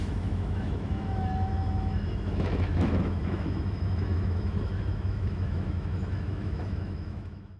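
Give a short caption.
Diesel locomotive engine rumble.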